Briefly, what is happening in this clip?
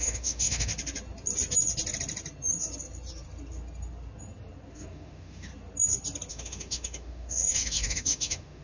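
Hummingbirds chittering at the feeders: rapid, very high-pitched squeaky chatter in several bursts.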